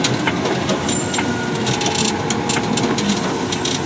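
Steady in-cab running noise of an International TranStar tractor under way, its Cummins Westport ISL G natural-gas engine rumbling low, with a few light clicks and rattles.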